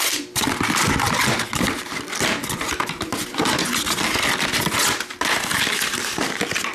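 Foil trading-card pack wrappers crinkling and being crumpled in the hands, a dense irregular crackling with a short lull about two-thirds of the way through.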